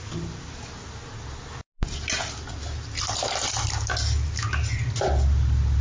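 Soaked rice being tipped from a steel bowl into a pot of boiling milk and water, making wet splashes and drips that start suddenly about two seconds in.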